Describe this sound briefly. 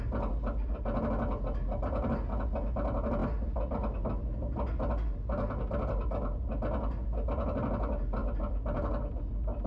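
Arrow Dynamics steel roller coaster train climbing a chain lift hill: the lift chain rumbles and clanks steadily under a running series of clicks from the anti-rollback ratchet.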